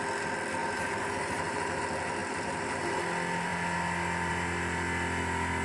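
Macpower Turn O' Mill 200 CNC turn-mill machine cutting a metal part with a driven milling tool: a steady machine hum and whine made of several tones, with a lower hum coming in about two and a half seconds in.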